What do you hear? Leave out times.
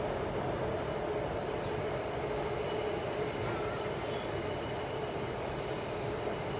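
Inside an Alstom C751A metro train running through a tunnel.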